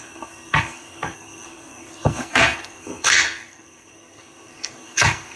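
Ring-pull metal can being opened by hand: a series of short sharp clicks and snaps as the tab is lifted and the lid pulled back, the two loudest about two and a half and three and a half seconds in.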